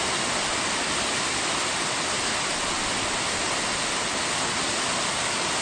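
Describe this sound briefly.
River rapids: a steady, dense rush of fast-moving water.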